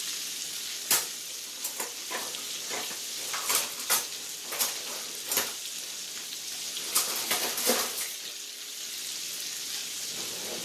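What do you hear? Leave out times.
Breaded pork chops frying in hot oil in a skillet.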